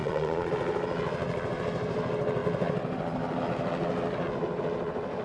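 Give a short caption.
Helicopter flying low overhead.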